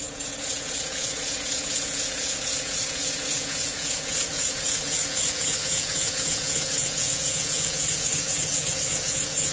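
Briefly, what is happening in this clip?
Abrasive sanding pad pressed against a hazel wood box spinning on a wood lathe: a rapid, pulsing rasp over the lathe's steady hum.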